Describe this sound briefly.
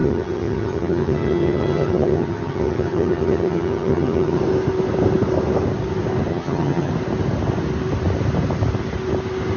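Steady running noise of ground machinery on an airport cargo ramp.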